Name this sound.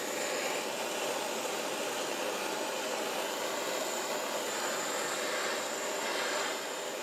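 gas torch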